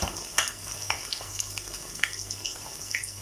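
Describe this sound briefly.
Battered Nam Wa banana pieces deep-frying in rice bran oil in a small pan: a faint, steady sizzle with scattered pops and crackles, starting a moment in.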